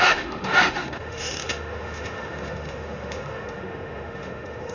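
A utensil scrapes and stirs around a small metal saucepan of sauce a few times in the first second or so. After that only a faint, steady hum remains.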